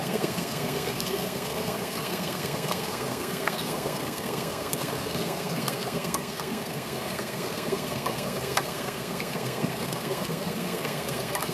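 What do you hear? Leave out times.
Shallow river flowing over rocks and stones, a steady trickling and splashing of water.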